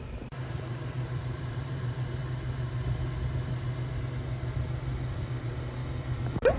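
Steady low mechanical hum. About six and a half seconds in there is a sharp click and a quick rising squeak.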